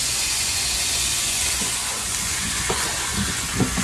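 Raw chicken pieces sizzling steadily in hot oil with onions in a frying pan, stirred with a wooden spatula. A few light knocks of the spatula against the pan come in the second half.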